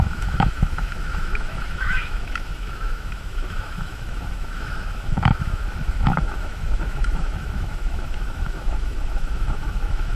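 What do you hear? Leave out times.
Skis sliding over packed snow, heard as a steady low rumble with wind buffeting the action camera's microphone, under a faint steady whine.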